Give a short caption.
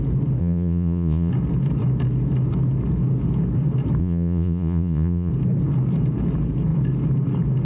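Steady low rumble of a bicycle rolling along a paved road: tyre noise on asphalt and wind on the bike-mounted camera's microphone, even throughout.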